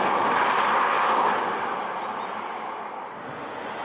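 A compact SUV driving away past a roadside microphone: tyre and engine noise on tarmac, swelling once about a second in, then fading steadily as it recedes.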